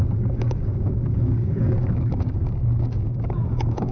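Mountain bike descending a dirt and rock singletrack: a steady rumble of tyres and wind on the microphone, with sharp rattles and clacks from the bike over the stones, coming more often near the end as the trail turns rocky.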